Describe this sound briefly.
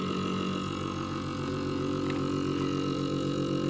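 Countertop vacuum sealer's pump motor running, drawing the air out of a bag.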